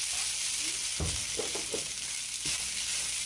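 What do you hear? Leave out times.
Turmeric and garlic frying gently in oil in a nonstick pan, a soft steady sizzle.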